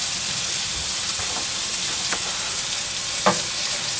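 Scrambled egg and chopped tomatoes sizzling steadily in a frying pan, with a spatula knocking against the pan a couple of times near the end as the tomatoes are stirred and broken down.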